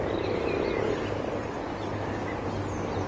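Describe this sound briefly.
Many common frogs (Rana temporaria) croaking together in a steady, dense chorus of overlapping low calls: the breeding chorus of a spawning gathering.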